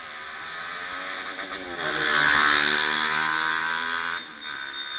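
Bajaj Pulsar motorcycle engine accelerating under way, its pitch rising over the first two seconds. A loud rush of noise over the engine follows in the middle, then it eases off near the end.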